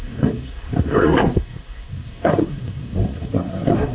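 Handling noises: a few short knocks and rustles as objects are picked up and moved about on the work surface, over a low steady background hum.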